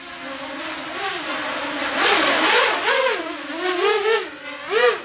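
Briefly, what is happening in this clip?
Brushless motors and KingKong 5040 props of a 5-inch FPV racing quadcopter whining in flight.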